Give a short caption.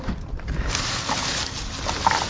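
Rummaging through a plastic crate of rubbish: plastic bags rustle while plastic bottles and cans clack and knock against each other.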